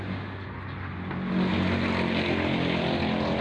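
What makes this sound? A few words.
vehicle engine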